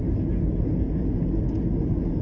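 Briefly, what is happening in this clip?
Steady low rumble of engine and rushing-air noise inside the cabin of a Boeing 737-800 airliner in flight on approach.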